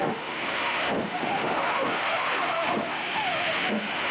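Steam hissing from two Great Western 4-6-0 steam locomotives, Castle-class 5043 Earl of Mount Edgcumbe and Hall-class 4965 Rood Ashton Hall, as they reverse slowly. The hiss swells and dips about once a second.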